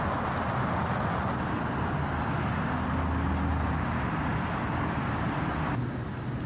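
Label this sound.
rain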